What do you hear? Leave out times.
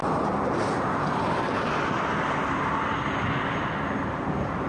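Heavy construction vehicles working.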